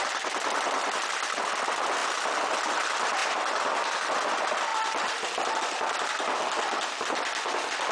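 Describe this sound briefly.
Several reball paintball markers firing rapid volleys in a large sports hall.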